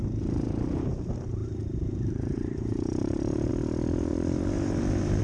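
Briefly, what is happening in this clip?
Pit bike engine running hard under the rider, heard from the saddle, its pitch climbing and dropping again and again as the throttle is opened and closed over the dirt track.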